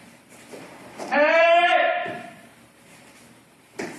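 A man's kihap, the spirit shout of a taekwondo form: one loud shout of about a second, starting about a second in. A short sharp sound comes at the very start and another at the end.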